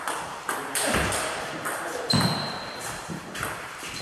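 Table tennis rally: the plastic ball clicking off rubber-faced bats (DHS Hurricane 8) and bouncing on the table several times, with footwork on the hall floor and the loudest knock a little over two seconds in, followed by a short high squeak.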